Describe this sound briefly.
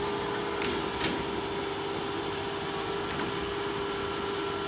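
A machine running with a steady hum.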